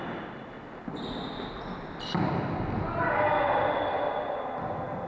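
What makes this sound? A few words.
volleyball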